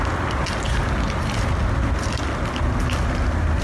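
Footsteps of a person walking on a parking lot, heard as a few faint ticks over a low steady rumble.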